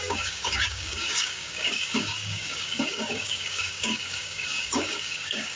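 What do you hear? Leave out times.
A metal spatula scrapes and stirs onions and ginger-garlic paste frying in a kadhai, in quick repeated strokes over a faint sizzle.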